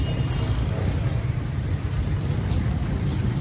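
Street traffic: passing vehicles with a steady low rumble.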